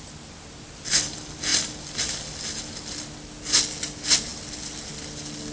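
White-tailed buck's hooves stepping in dry fallen leaves: five short, irregular crunching rustles over a faint steady hum.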